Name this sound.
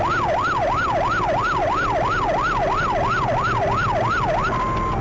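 siren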